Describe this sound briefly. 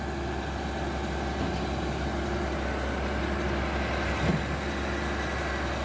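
Two large farm tractors' diesel engines running steadily under load as they tow a hen shed on chains, with a handful of brief knocks.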